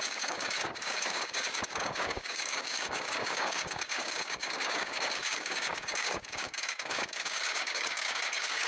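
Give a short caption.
Wooden roller coaster's chain lift and anti-rollback dogs clattering as the train is hauled up the lift hill.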